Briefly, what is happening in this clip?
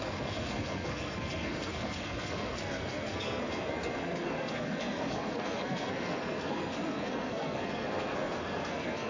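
Freight train cars rolling past close by: a steady, loud rumble of wheels on rail with clicking over the rail joints.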